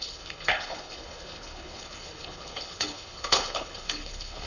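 Chopped onions frying in hot oil in a stainless steel pressure cooker, with a steady sizzle. A metal spoon stirs them, scraping and clicking against the pot once near the start and several times in the second half.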